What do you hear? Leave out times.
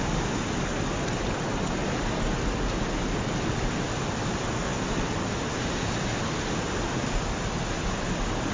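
River rapids: whitewater rushing over and around boulders, a steady loud rush of water close to the microphone.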